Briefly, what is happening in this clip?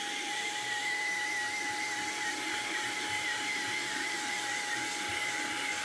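Cordless electric air duster's fan running, a steady whine over a rush of blown air.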